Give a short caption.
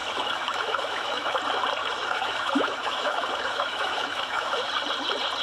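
Yellowstone River flowing: a steady, continuous rush of moving water.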